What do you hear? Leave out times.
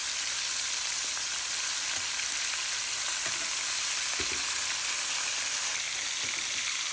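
Oxtail pieces sizzling steadily as they brown in hot oil in a frying pan, with a few short clicks and pops.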